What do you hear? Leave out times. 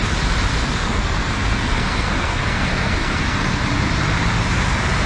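Heavy rain and city traffic on wet streets.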